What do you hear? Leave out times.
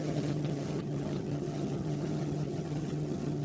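A small motorboat's engine running steadily under way, heard from on board.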